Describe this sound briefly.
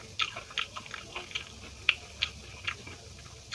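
Close-miked chewing of a mouthful of hand-mixed rice: wet, irregular mouth clicks and smacks.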